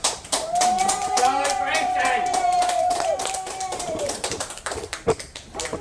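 A small group of people clapping, with a voice giving one long drawn-out whoop that is held for about three seconds and then falls away.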